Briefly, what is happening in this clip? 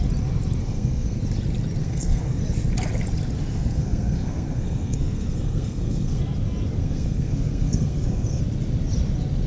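Steady low rumble of wind on the microphone by open water, with a few faint short clicks.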